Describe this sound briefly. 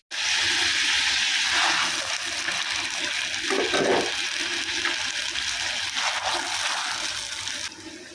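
Chicken pieces sizzling in hot oil in a clay cooking pot.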